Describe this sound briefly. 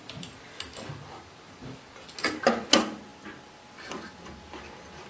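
Clamps being set and tightened on a freshly glued wooden frame.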